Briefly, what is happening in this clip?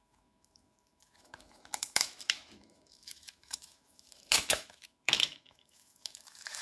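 Hands squishing, stretching and pulling apart slime, including a green slime packed with foam beads, giving irregular sticky crackles, pops and snaps.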